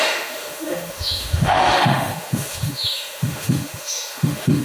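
Marker pen scratching and squeaking on a whiteboard in short strokes as words are written, with a few brief high squeaks.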